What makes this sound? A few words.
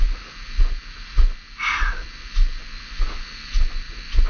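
footsteps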